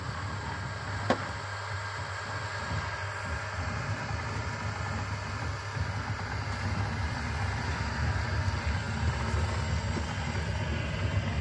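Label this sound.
block-making machinery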